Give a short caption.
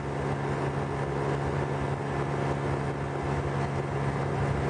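Ultralight aircraft's engine and propeller droning steadily in flight at an even pitch, with wind rushing over the microphone.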